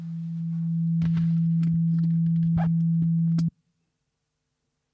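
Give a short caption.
A steady low hum from the church sound system, set off by a few handling clicks on the handheld microphone.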